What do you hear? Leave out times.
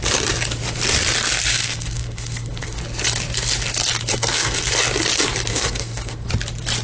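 Foil wrappers of 2019 Panini Legacy Football packs crinkling and being torn open, with trading cards flipped through and slid on a stack, in repeated bursts of rustling. A steady low hum runs underneath.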